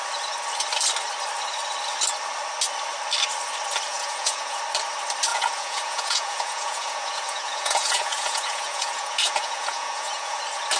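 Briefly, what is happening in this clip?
Dishes and utensils clinking and knocking now and then as they are washed at the sink and set into a plastic dish rack, over a steady background hum.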